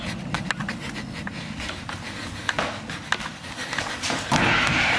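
Hurried footsteps with irregular knocks and clicks from a handheld camera being jostled. Near the end a louder scraping, rustling burst comes in and then cuts off abruptly.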